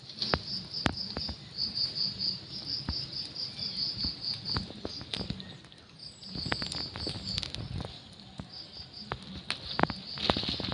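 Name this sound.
insect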